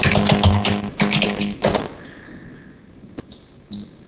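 Typing on a computer keyboard: a quick run of keystrokes for about two seconds, then a pause and one or two single clicks near the end.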